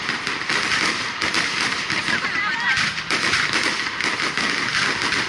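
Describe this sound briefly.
Fireworks going off at close range: a dense, continuous crackling and popping from crackling stars and spark fountains.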